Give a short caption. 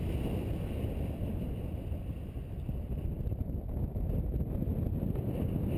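Steady rush of airflow over the microphone in paraglider flight.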